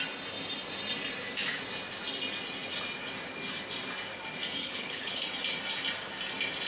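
Soapy liquid pouring from a plastic measuring jug through a funnel into a large glass bottle: a steady trickling and splashing of liquid filling the bottle, which cuts off abruptly near the end.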